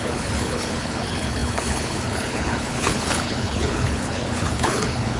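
Plastic bubble wrap and bags rustling and crinkling as they are pulled off a stainless steel exhaust, with a few sharp crackles, over a steady low rumble.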